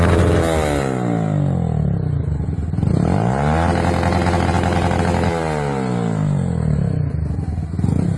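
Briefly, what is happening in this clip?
Yamaha YBR 125 motorcycle's single-cylinder four-stroke engine idling steadily.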